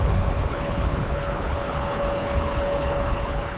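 Jet engines of a Boeing 787-8 airliner rumbling as it climbs away after takeoff, slowly fading. A steady hum sits over the rumble.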